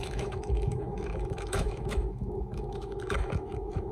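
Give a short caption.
Foil trading-card pack crinkling and tearing as it is peeled open by hand: a run of irregular crackles and snaps.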